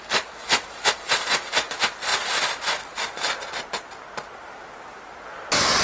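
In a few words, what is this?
strobe pellet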